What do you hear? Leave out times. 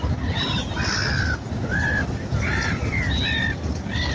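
A flock of waterbirds calling.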